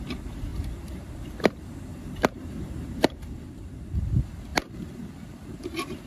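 Knife blade clicking against the shell of a large freshwater mussel as it is pried open: four sharp clicks a second or so apart, over low rustling.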